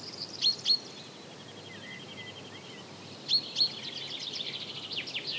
very calm place. actually the sound level was about 32-35 dB in the evening. now it is a little bit noisier, distant traffic and planes from Bilunda airport...
Danmark, 3 April 2022, 08:10